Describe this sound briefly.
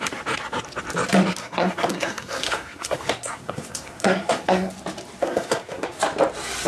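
Dog panting hard, with many sharp clicks and scuffs as claws skitter on a tile floor.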